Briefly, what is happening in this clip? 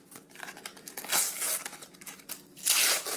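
Paper stickers being handled and leafed through by hand on a table.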